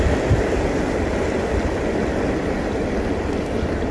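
Wind buffeting the microphone while moving along a road: a steady rushing noise with a low rumble, and a brief thump about half a second in.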